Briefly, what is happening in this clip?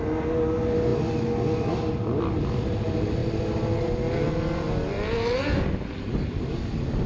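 Suzuki GSX-R sportbike's inline-four engine running under the rider, holding a steady note.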